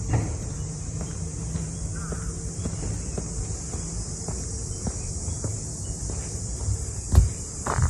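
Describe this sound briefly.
Cicadas droning steadily in an even, high-pitched hiss.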